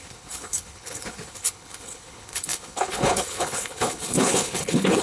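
A metal wheelbarrow loaded with pine cones being pushed along a dirt path, with a rattling, clunking clatter of the tray and load and footsteps. It is faint at first and grows loud about two and a half seconds in as it passes close, with the loudest knocks near the end.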